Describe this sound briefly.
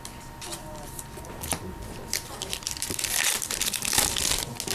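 A few light clicks of cards being handled.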